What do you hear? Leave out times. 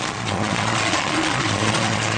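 Ztrust petrol wood chipper-shredder with a 420cc, 13 hp engine running steadily while branches are fed in and shredded, the wood crackling and splintering through the cutter.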